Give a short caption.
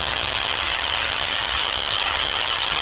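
Steady outdoor hiss from the nest-cam microphone, with a few low rumbles of wind on it. No eagle calls.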